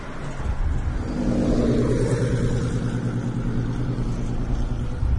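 A motor vehicle engine passing close by, its sound swelling in about a second in and fading slowly, over a steady low rumble.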